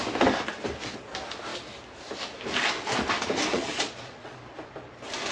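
Large cardboard box being turned around and handled, with irregular scuffs and rubbing of cardboard.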